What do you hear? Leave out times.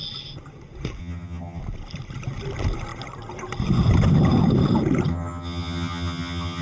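Scuba diver breathing through a regulator underwater.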